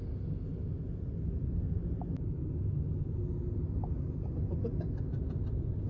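Steady low rumble of road and drivetrain noise heard inside the cabin of a Mahindra XUV700 cruising on the highway.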